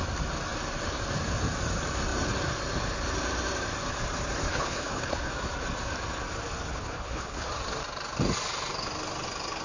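Motor vehicle engines and road noise while riding in traffic: a steady low rumble, with a short thump about eight seconds in.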